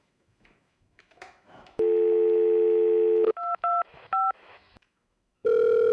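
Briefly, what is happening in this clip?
Telephone line.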